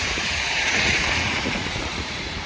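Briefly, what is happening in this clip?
Street traffic on a snowy city street: a steady background rush.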